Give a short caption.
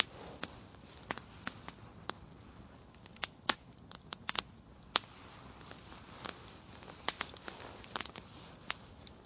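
Wood campfire crackling.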